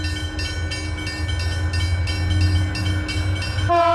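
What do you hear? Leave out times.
A freight train of container wagons rolling past close by with a rumble and rattle of wheels, which fades as the train draws away.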